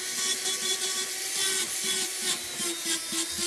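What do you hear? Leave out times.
Foredom flex-shaft rotary tool running steadily with a Saburrtooth carbide burr rasping over catalpa wood in light sanding and shaping.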